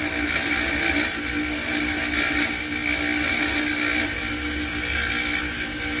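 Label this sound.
polishing motor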